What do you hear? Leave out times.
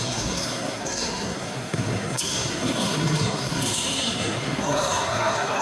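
A basketball being dribbled and bounced on an indoor court during a game, with players' voices calling out, all echoing in a large sports hall.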